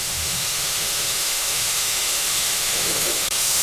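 Chopped red onion frying in hot oil in a non-stick kadhai, a steady sizzling hiss.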